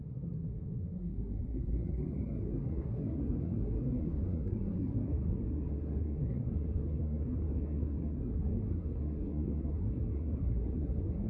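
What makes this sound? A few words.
jet engine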